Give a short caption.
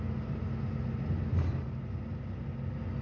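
Cabin noise inside a GAZelle minibus at road speed: steady engine drone and tyre rumble.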